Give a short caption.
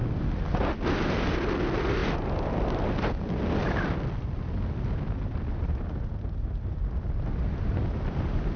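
Wind buffeting the microphone during a parachute descent.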